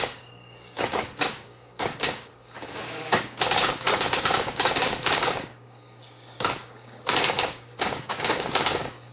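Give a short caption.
Smith-Corona Electra C/T electric typewriter being typed on quickly.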